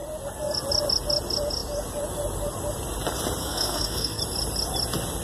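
Tropical forest insects: high-pitched trills in bursts of about a second that repeat every few seconds, over a steady high drone. In the first three seconds there is also a run of about a dozen low, evenly spaced notes.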